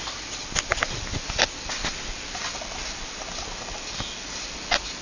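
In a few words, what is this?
clicks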